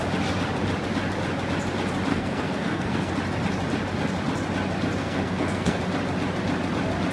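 Web stacker running: steady machine noise with a constant low hum and a few light ticks.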